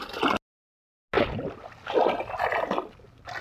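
Shallow pond water splashing and sloshing in short bursts as a person wades and reaches into weedy water by hand, with a brief dead-silent gap a little over half a second in.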